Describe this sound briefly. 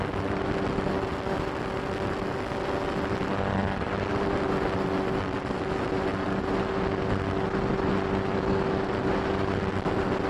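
Radio-controlled T-28 model airplane's motor running steadily in flight, with airflow rushing over the wing.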